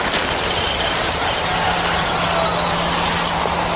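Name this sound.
background noise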